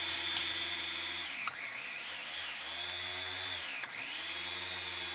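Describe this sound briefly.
Small electric food chopper motor whirring as it chops hot chili peppers and garlic, run in about three pulses with the pitch sagging briefly between them.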